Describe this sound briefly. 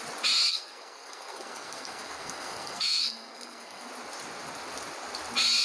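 Heavy rain falling with a steady hiss, while a bird calls loudly over it.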